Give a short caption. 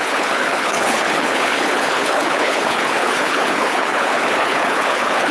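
A shallow rocky stream rushing over stones.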